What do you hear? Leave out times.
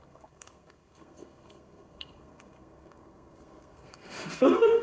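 A person chewing a toasted sandwich of crisp, breaded, deep-fried pork cutlet.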